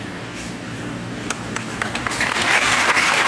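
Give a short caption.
An audience clapping.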